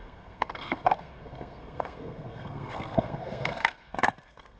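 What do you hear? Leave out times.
Skateboard wheels rolling on concrete, with repeated sharp clacks of the board's tail popping and the board landing and slapping down.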